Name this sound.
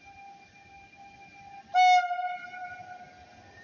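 electric locomotive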